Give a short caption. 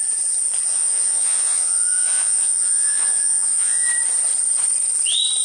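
Tropical rainforest ambience: a steady high-pitched insect chorus.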